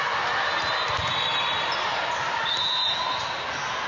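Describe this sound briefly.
Busy volleyball-tournament hall din: many voices echoing together, with scattered thuds of balls being hit.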